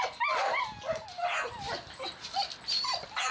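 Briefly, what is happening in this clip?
Dogs barking and yipping over and over, with whines gliding up and down in pitch between the barks.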